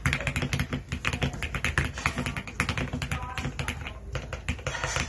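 Continuous fast typing on a GMMK Pro mechanical keyboard with Alpaca linear switches, PBT keycaps and a PE-foam mod: a dense run of key clicks with a short pause near the end.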